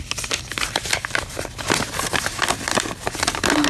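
Folded sheets of writing paper being unfolded and handled by hand: a quick, irregular run of crinkles and rustles.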